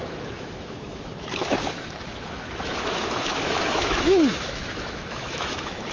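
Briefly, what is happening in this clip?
Ocean surf washing in over lava rocks and foaming around the shoreline, swelling and easing in surges.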